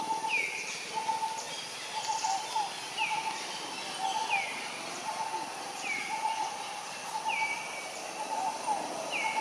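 Birds calling: one call falls in pitch and levels off, repeating about seven times at fairly even spacing, over a steady background of shorter chirps.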